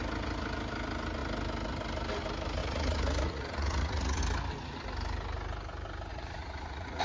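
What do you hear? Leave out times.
Diesel tractor engine running steadily.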